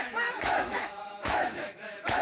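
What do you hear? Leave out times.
Matam.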